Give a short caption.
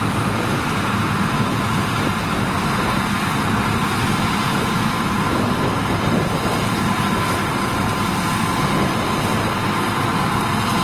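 A Claas Lexion 670 combine harvester working alongside a Fendt 724 Vario tractor, the combine threshing and unloading grain on the go into a chaser bin. It is a steady machinery drone with a few high, steady whining tones over it.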